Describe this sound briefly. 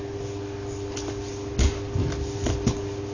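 Small objects being handled and set down: scattered light clicks and ticks.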